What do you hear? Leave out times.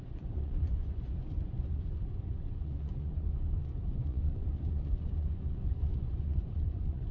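Car on the move, heard through a dashcam: a steady low rumble of road and engine noise.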